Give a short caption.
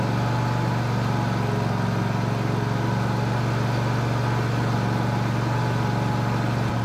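Ventrac 4500K compact tractor's Kubota diesel engine running steadily.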